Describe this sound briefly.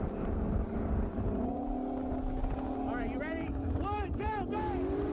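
Turbocharged inline-five of a tuned Audi RS3 with a full turbo-back exhaust, heard from the cabin at full throttle in a roll race from 50 mph.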